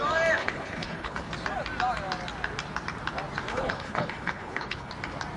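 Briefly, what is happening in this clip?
Voices shouting and calling across a football pitch during a youth match.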